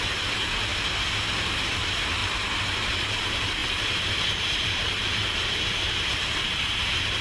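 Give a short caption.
Loud, steady rush of freefall wind buffeting a camera's microphone.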